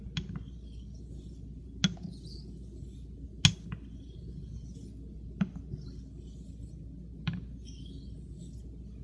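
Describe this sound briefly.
Greaves near-wedge straight razor being honed on a Shapton Pro waterstone to set the bevel.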